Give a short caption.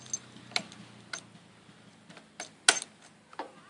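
Yamaha YZF-R6 inline-four sport bike cold start: a few light clicks and a short whir.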